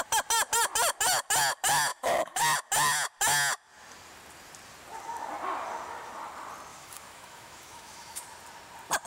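A rapid series of loud, pitched animal calls, about four a second, in two bouts with a pause of several seconds between them.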